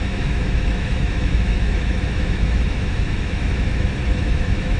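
Cabin noise inside an Airbus A320 in flight: a steady rush of airflow and jet engine noise over a deep rumble, with a faint steady hum of tones above it.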